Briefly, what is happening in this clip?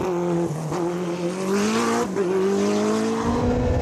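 Lancia Delta Integrale hill-climb race car accelerating hard, its engine revving up and dropping back again and again as it shifts through the gears.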